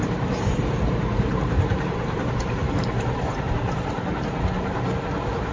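Steady low background rumble with a few faint, brief clicks.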